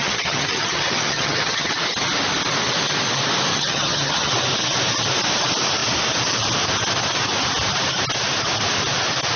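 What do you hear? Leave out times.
Steady rushing of Munising Falls.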